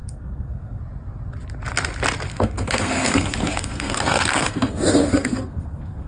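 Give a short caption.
Plastic snack packaging crinkling as it is handled: an instant ramen packet is turned over and set down among other wrapped snacks.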